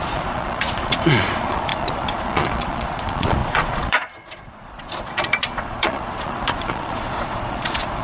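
Irregular metal clicks and clinks of a 14 mm wrench on a steel alternator mounting bolt and bracket as the bolt is worked loose, over a steady hiss that drops out for about a second midway.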